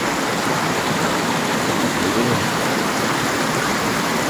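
Steady, even rushing of a river's flowing water.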